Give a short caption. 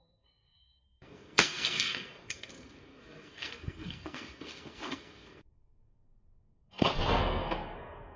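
Suppressed shots from an AR-15 in .223 Rem with a Steel Horde QD-T titanium suppressor.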